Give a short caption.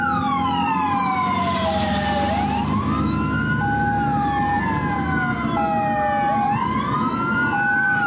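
Emergency vehicle sirens sounding together.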